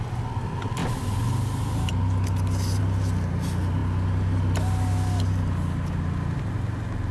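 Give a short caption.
Car running along a paved road, heard from inside the cabin: a steady low engine and road hum.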